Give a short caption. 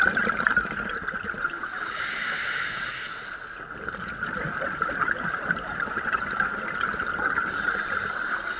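Underwater sound on a scuba dive.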